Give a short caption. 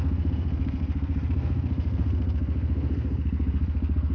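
Supermoto motorcycle engine running under way, its note rising and falling several times as the throttle opens and closes.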